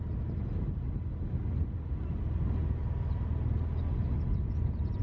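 A vehicle driving along, its steady low road and engine rumble running on without a break.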